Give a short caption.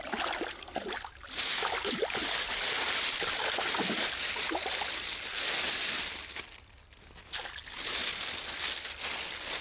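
Shallow water sloshing and splashing as fish are tipped from a plastic bag into a keepnet, in several long bursts with short lulls between them.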